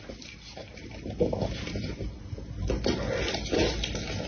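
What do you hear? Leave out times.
Close-up eating sounds: soft, wet mouth noises and smacks from biting and chewing a cream-filled snow-skin mochi (xuemeiniang).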